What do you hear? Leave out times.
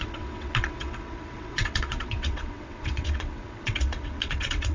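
Fast typing on a BM43 40% mechanical keyboard fitted with Ms Piggy switches.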